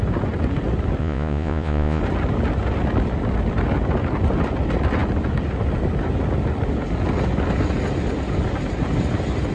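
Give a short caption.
Train carrying passengers behind Class 31 diesel locomotive 31128, running steadily along the line with continuous wheel and engine noise.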